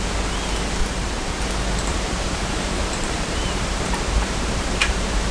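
Steady recording hiss with a low electrical hum, broken by a single sharp click about four and a half seconds in, made while working a computer to load a new web link.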